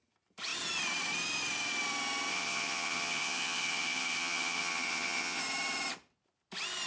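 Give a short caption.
Ryobi One+ 18V brushless hammer drill, in drill mode on a 4 Ah battery, driving a hole saw into a wooden board.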